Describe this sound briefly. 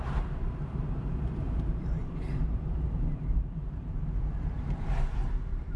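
Steady low rumble of a car's engine and tyres on the road, heard from inside the cabin while driving.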